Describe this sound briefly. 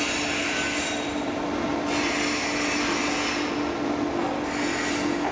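Foam slicing machine running steadily with a constant hum while cutting memory foam into thin sheets.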